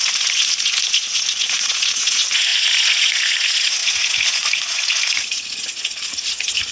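Bhetki fish steaks sizzling and crackling in hot mustard oil in a kadai. The sizzle drops in level about five seconds in and falls away further near the end.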